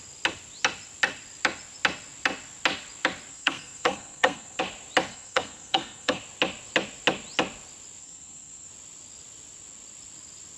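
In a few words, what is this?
hammer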